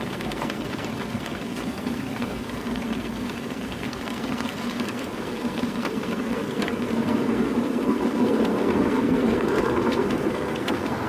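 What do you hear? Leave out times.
Rain falling in a thunderstorm, a steady hiss with scattered drop ticks.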